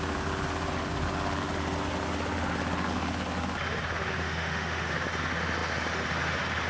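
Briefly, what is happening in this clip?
NH90 military helicopter hovering close by, with a steady rotor beat and turbine whine.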